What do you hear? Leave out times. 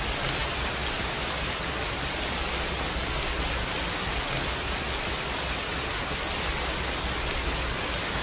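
Heavy rain falling steadily: a dense, even hiss with no single drops or pauses standing out.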